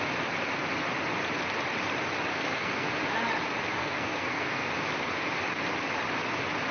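Heavy rain falling steadily and hard, with water pouring off the roof edge in streams.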